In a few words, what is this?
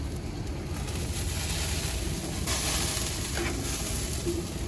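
sizzling meat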